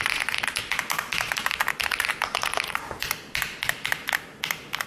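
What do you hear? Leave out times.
Typing on an EPOMAKER Galaxy80 full-aluminium, gasket-mounted mechanical keyboard with hot-swap Marble switches and PBT keycaps.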